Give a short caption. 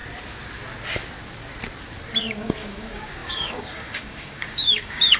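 Chickens calling.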